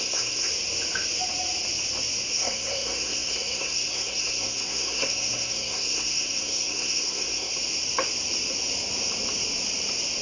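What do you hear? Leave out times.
Insects chirring steadily in a dense, high-pitched drone, with a couple of faint metallic clicks as a screwdriver tightens a motorcycle battery terminal bolt.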